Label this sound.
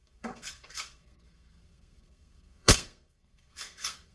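air rifle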